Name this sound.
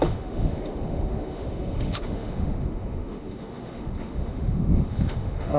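wind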